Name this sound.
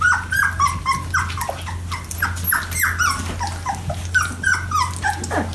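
puppy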